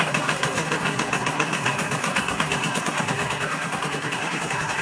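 Home-built rhombic-drive Stirling engine running on its first run-in, at low pressure on a small burner flame. It makes a fast, even clatter of mechanical knocks over a steady hum. Its new roller bearings sound quite rough, and the engine is not yet balanced.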